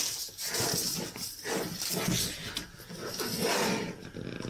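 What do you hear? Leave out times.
Packaging on a cardboard gimbal box being cut with a utility knife and torn away, with tearing and crinkling noise in two longer stretches. Scattered clicks and knocks come from the cardboard box being handled and its sleeve slid off.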